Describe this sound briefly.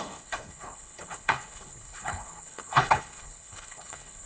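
Steady high drone of insects in an oil palm plantation, with scattered knocks and thuds from loading oil palm fruit bunches: bunches are speared with a long pole and heaved up onto a truck's load.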